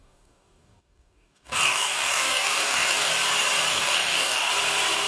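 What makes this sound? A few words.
circular saw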